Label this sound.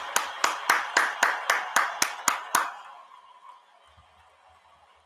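hand clapping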